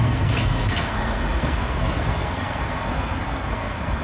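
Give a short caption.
A multiple-unit passenger train running over curved pointwork under a steady low rumble, its wheels squealing on and off in high ringing tones and clicking over the rail joints.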